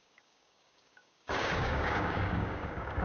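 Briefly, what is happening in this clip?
Soft rain with scattered drips.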